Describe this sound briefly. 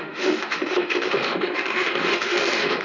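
Crashing and crunching through dry leaves and brush, with camcorder handling rustle, heard through a TV speaker.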